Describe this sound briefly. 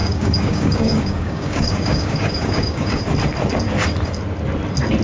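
Two small dogs tussling on a bed: faint rustling, snuffling and snorting.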